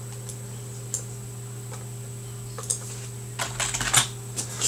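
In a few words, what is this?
clicks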